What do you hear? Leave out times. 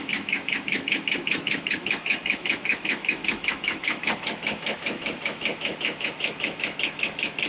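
Label high-speed cutting machine running.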